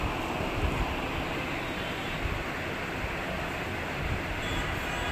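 Steady, even background noise, a continuous rush with no distinct events.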